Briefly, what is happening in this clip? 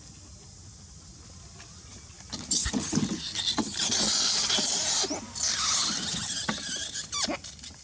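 Baby long-tailed macaque screaming in distress.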